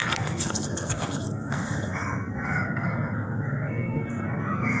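Paper pages rustling and flapping as a book's pages are turned, in the first half second. Then faint outdoor background with distant birds calling.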